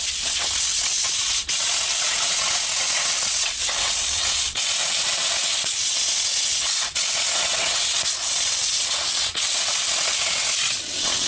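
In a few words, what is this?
metal cutter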